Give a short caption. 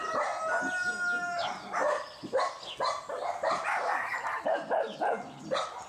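A litter of six-week-old Peruvian Hairless Dog puppies barking and yipping at each other in play, in rapid runs of short, high barks.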